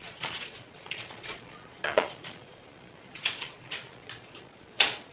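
Scattered plastic clicks, knocks and rustles from a color laser printer's imaging drum kit being handled, with the sharpest knocks about one and a half seconds in and about four and a half seconds in.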